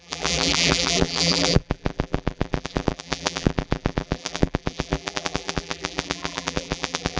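Sparks from a restored 1890 Wimshurst machine snapping across the gap between its brass discharge balls while the discs spin. They come as a rapid series of sharp cracks, about seven or eight a second and uneven in strength, with a short break under half a second in.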